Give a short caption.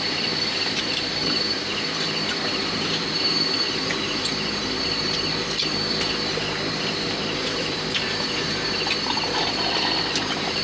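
Night-time insect chorus: a steady, high-pitched chirring that does not let up, with a few sharp clicks.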